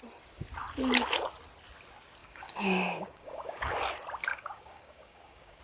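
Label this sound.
ambience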